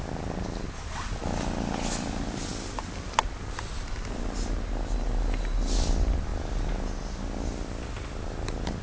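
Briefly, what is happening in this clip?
Siamese cat purring steadily, heard very close, with a few short clicks and soft rustles of fur.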